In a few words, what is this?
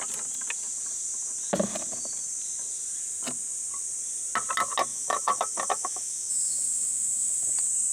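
pouring water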